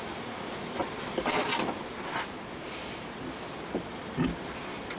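A few light clicks and knocks of hands handling cable and pliers at a wooden wire-stripping jig, the loudest a short cluster about a second in, over a steady hiss.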